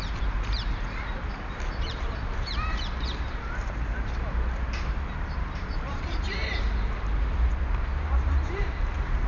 Brussels, Square Ambiorix
Children playing, busses all around
PCM-M10, SP-TFB-2, binaural.